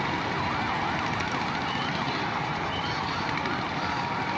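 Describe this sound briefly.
Steady din of a large outdoor crowd.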